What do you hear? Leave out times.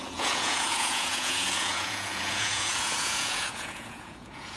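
1/10-scale RC touring car driving on rough asphalt: a hiss of tyres and a motor whine that swell several times as the car runs close by, with a few brief rising whines as it speeds up.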